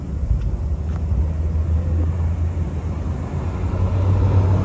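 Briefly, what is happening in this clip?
A motor vehicle passing close by.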